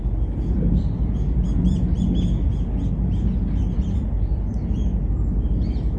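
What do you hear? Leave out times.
Small birds chirping.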